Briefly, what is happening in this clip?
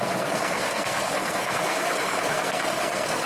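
Vintage tractor engines running as a line of old tractors drives past, a steady continuous engine chug.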